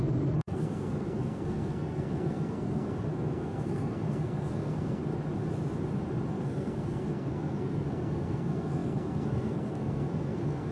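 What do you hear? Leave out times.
Steady cabin roar of a Boeing 787-9 airliner in flight, the low rush of engines and airflow heard from an economy seat.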